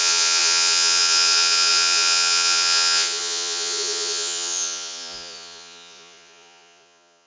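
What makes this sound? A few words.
hammer drill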